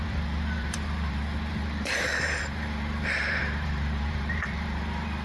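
A cigarette being lit with a hand lighter: faint clicks and two short bursts of hiss about a second apart as it catches and is drawn on, over a steady low hum.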